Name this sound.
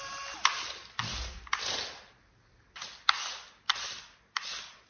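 mechanism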